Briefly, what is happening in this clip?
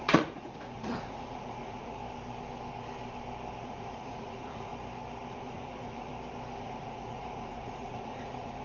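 A steady machine-like hum from the room.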